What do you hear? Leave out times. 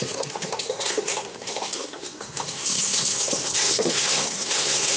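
Kitchen tap running into a stainless steel sink.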